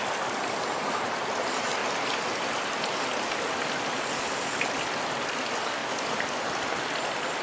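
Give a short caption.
Steady rush of stream water flowing over bedrock ledges in a rocky gorge.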